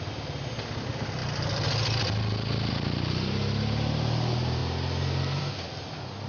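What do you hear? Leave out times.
A motor vehicle driving past on the road.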